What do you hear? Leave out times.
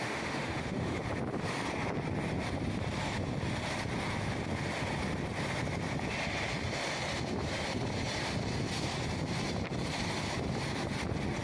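Steady, loud hissing and machine noise from EVA sole injection-moulding machines.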